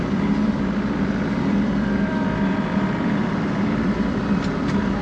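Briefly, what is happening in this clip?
John Deere 3038E tractor's three-cylinder diesel engine running steadily.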